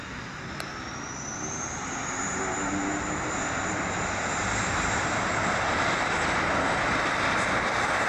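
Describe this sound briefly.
Bombardier Dash 8 Q400's twin Pratt & Whitney PW150A turboprops at take-off power.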